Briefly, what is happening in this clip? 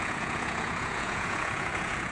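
Swaraj tractor's three-cylinder diesel engine running steadily, working through sand.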